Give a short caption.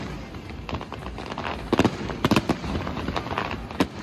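Aerial fireworks shells bursting in quick succession.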